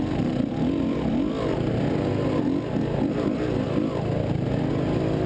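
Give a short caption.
Dirt bike engine revving up and down over and over.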